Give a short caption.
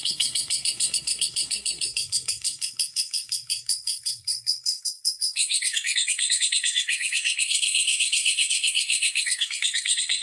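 Lovebird ngekek: one long, unbroken chattering trill of rapid, high-pitched repeated notes.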